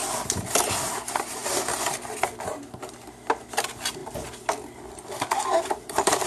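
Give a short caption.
Handling noise: irregular knocks, taps and scrapes as a zipped earbud case and its packaging box are handled and set down on a wooden table.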